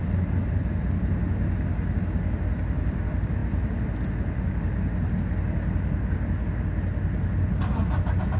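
Steady low outdoor rumble, with faint short high chirps about once a second and a brief run of rapid clicking near the end.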